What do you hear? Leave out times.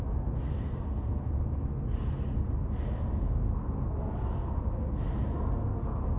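Library room ambience.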